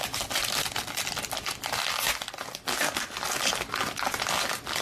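Foil wrapper of a Panini Status basketball card pack crinkling and tearing as it is ripped open and the cards are pulled out, with many quick sharp crackles.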